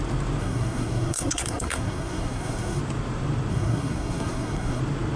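Steady road and engine noise inside a moving car's cabin. About one and a half seconds in, a quick run of five or so sharp clicks within half a second.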